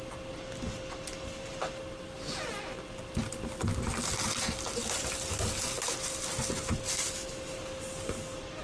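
Cardboard trading-card boxes being handled, set down and opened on a desk: scattered knocks and taps with some rustling, over a steady faint hum.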